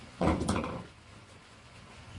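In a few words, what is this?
clatter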